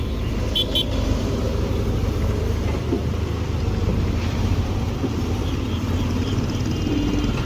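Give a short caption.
Excavator's diesel engine running steadily as it digs a trench.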